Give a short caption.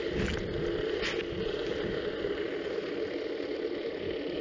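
Underwater noise picked up by a camera on a steel anchor's chain as it is dragged across a muddy seabed: a steady hum with scattered low knocks and scraping.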